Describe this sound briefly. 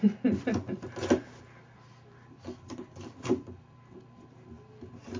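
A baby's hands scratching, tapping and slapping at a cardboard box.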